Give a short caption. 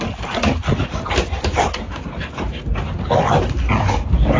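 Two dogs play-fighting, growling and panting in irregular bursts.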